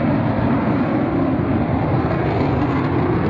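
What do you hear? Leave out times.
AV-8B Harrier's Rolls-Royce Pegasus turbofan, a loud, steady jet noise as the jet flies away.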